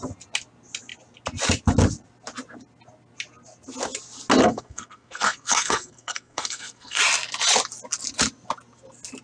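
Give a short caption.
Opening a sealed 2013-14 Panini Select hockey card hobby box and handling its packs: wrapper and cardboard crinkling and tearing in irregular crackles, with a few dull knocks as packs and the box are set down on the table.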